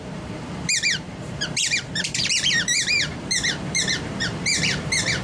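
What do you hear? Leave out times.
A dog's squeaky toy being chewed.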